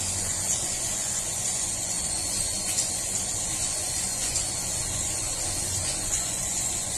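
Steady hiss with a low hum underneath.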